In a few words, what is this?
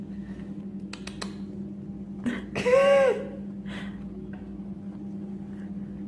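bush baby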